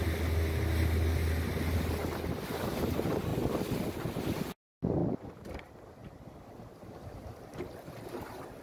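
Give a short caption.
Boat engine running steadily with a low hum, under heavy wind buffeting on the microphone and the wash of rough sea.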